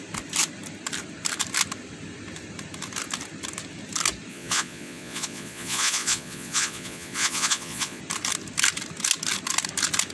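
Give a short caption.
Plastic Square-1 puzzle being turned quickly by hand.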